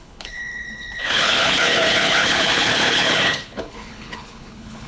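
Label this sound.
power drill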